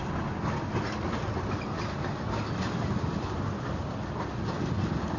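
Tram running on street rails, a steady rumble with scattered clicks.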